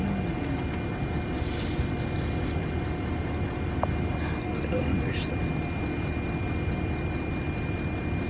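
Steady low rumble of a bus heard from inside the passenger cabin, with a thin steady whine over it. About one and a half seconds in comes a brief crinkle of a plastic bag, and a single small click follows a couple of seconds later.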